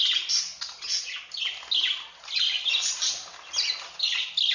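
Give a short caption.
Several budgerigars chattering and squawking in rapid, overlapping short calls, with wings fluttering as they are handled in a crowded wire carrier.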